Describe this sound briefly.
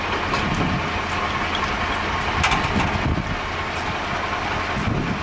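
A steady engine drone with a low hum underneath and a few light clicks.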